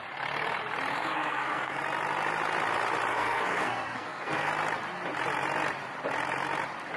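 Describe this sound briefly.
Tractor diesel engine working hard in deep mud.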